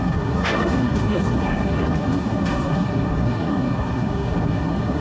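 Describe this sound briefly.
Steady background noise.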